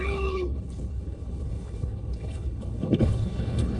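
A short, high, rising 'mmm' of enjoyment from a person eating, then the low steady hum of a car idling with the occupants chewing.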